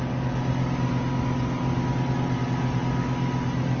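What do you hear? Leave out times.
Motorboat engines running steadily at cruising speed, a constant low drone over the rush of water and wake along the hull.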